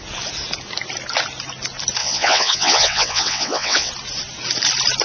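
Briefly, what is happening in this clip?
A dog sloshing and splashing in a shallow muddy puddle as it paws and digs, with irregular small splashes and trickles of water.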